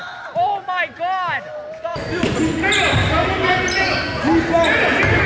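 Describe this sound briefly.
Basketball game on a hardwood gym floor: a basketball bouncing and dribbling in repeated sharp knocks, sneakers squeaking in short glides, and players' voices calling out, all echoing in the large gym.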